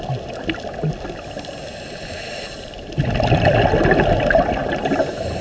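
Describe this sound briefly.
Underwater sound heard through a camera's waterproof housing.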